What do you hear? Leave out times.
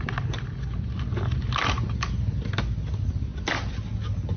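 A screwdriver working screws out of an induction cooktop's plastic casing, and the casing and loose plastic parts being handled and pried apart: irregular clicks, taps and knocks with a few short scraping rattles.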